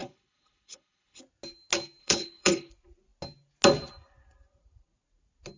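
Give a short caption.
Hand chisel being struck and driven into a softwood timber joint: a string of sharp, irregular knocks, some with a brief metallic ring.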